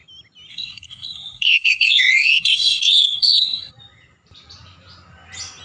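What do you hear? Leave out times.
Oriental magpie-robin (kacer) singing loud phrases of quick sweeping whistled notes.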